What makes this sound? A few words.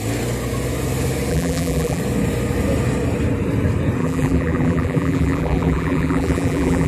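car interior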